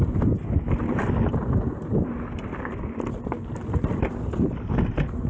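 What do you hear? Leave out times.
Mountain bike riding down a rough trail: wind buffeting the microphone, with the tyres on the ground and the bike rattling in many short, sharp knocks over the bumps.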